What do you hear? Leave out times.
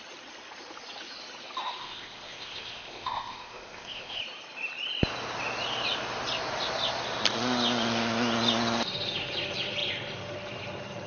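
Background ambience with short bird-like chirps over a steady noise.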